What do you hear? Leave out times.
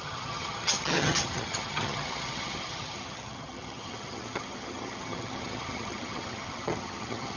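Four sharp knocks.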